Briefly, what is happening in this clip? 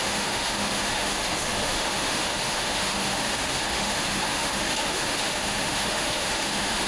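Steady rain falling on a street, with the fine ticks of individual drops close by.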